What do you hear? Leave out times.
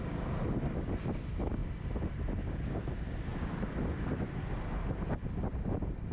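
Motorcycle engine running with wind rushing over the microphone while riding on the back through traffic.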